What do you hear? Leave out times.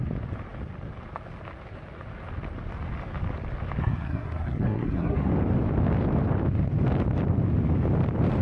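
Wind buffeting the microphone.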